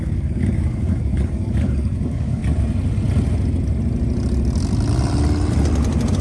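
Engine of a custom-built tracked mini tank running as the vehicle crawls along, a steady low drone.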